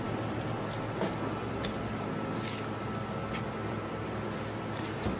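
Steady background hum with a faint high steady tone, broken by a few light clicks and two soft knocks near the end.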